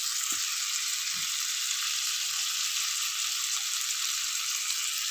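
Steady sizzling of hot oil in a pot of frying spices and kepayang leaves as pieces of fermented mengelan fish (pekasam) are laid in.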